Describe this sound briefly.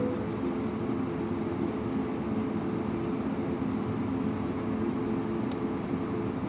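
Cabin noise of an Airbus A220-300 taxiing, heard from a seat over the wing: a steady rush of air with a low, even hum from its Pratt & Whitney PW1500G geared turbofans at taxi power.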